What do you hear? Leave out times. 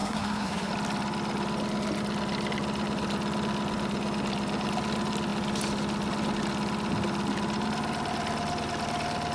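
Honda four-stroke outboard motor running steadily at low revs while trolling.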